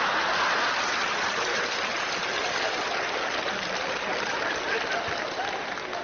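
Audience applause after a punchline, loudest at the start and slowly fading.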